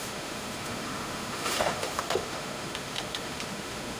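Small clicks and rustling of paper craft pieces being handled on a tabletop: a burst of light knocks and rustle about one and a half seconds in, ending in one sharper click, then a few faint taps.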